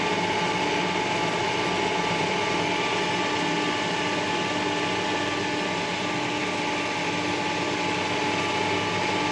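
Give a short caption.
Metal lathe running steadily with its gear train engaged, a steady hum and whine, while a single-point tool takes a thread-cutting pass on a 7/8-inch UNF thread.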